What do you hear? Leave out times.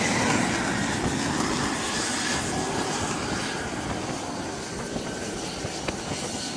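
Fighter jet engine running as the jet comes in low over the carrier deck.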